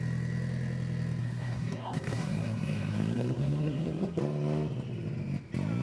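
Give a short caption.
Ford Escort RS Cosworth's turbocharged four-cylinder engine idling.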